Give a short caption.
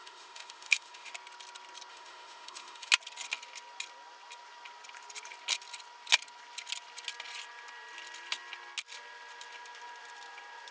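Sporadic small clicks and metallic taps of a screwdriver and small loose parts as screws are backed out of a Suzuki GSX-R fuel pump assembly.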